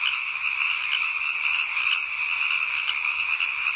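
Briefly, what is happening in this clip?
A steady, dense chorus of small calling animals, unbroken and unchanging in level, like a night-time frog chorus.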